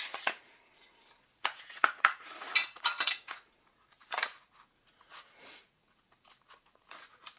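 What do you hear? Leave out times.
Metal parts of a Stoeger M3000 12-gauge semi-automatic shotgun clicking, sliding and clacking as the gun is reassembled by hand.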